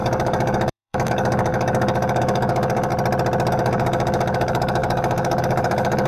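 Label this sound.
engine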